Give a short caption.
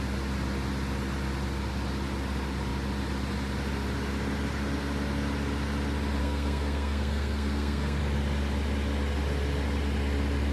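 Aircraft engine droning steadily, heard from aboard in flight.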